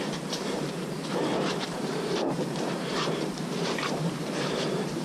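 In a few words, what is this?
footsteps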